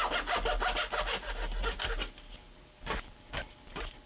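Strip wood being cut by hand, a quick run of rasping strokes for about two seconds, followed by a few light clicks and taps.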